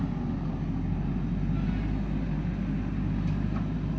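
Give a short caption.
JCB backhoe loader's diesel engine running under load as it works the front loader bucket, revving up and dropping back in several surges.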